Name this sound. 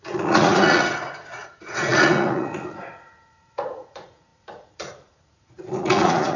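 tile saw table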